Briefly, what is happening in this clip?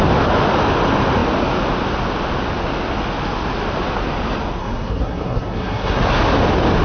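Small sea waves washing against the shore, mixed with wind on the microphone.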